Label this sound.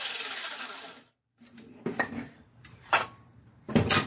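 circular saw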